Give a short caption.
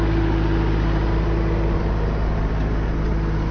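Solis 26 compact tractor's diesel engine running steadily under load as it pulls a disc plow through the soil.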